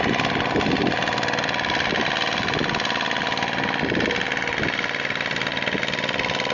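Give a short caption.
Kubota ZT155 power tiller's single-cylinder diesel engine running steadily as the tiller pulls its trailer through sticky mud, with occasional knocks.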